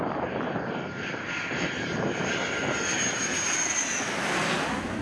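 Belgian Air Force F-16's jet engine running loud, a broad rush of jet noise with a thin high whine that fades out about three and a half seconds in.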